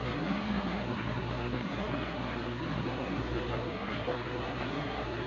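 Aquarium aeration: a steady low hum from an air pump, with the hiss of sponge filters bubbling in the fry tanks.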